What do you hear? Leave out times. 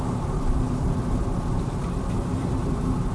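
A car driving, heard from inside its cabin: a steady low rumble of engine and tyre noise.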